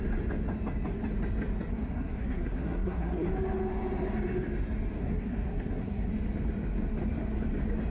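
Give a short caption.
Freight train's coal hopper cars rolling past at close range: a steady rumble of steel wheels on the rails with clickety-clack over the joints.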